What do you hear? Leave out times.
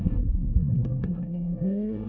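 Desert race truck's engine running hard at high revs, its pitch dropping and climbing back several times.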